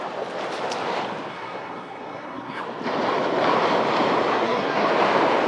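Small surf washing in on the beach, a steady wash that swells louder about halfway through as a wave comes in.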